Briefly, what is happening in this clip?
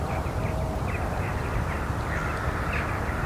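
A flock of crows cawing, with calls coming in short bouts of a few caws, over a steady low rumble.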